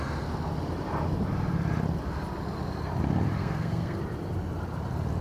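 Motorcycle engine running steadily at low revs, with a short rev about three seconds in.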